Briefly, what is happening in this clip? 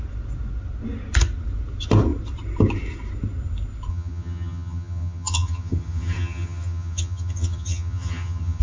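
A handful of sharp clicks from the keys of a Panasonic Toughbook CF-31 laptop.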